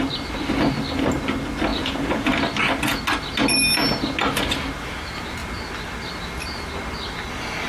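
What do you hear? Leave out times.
Small metal clicks and light knocks of a nut and bolt being turned by hand on a steel gate lock fitted to a door frame.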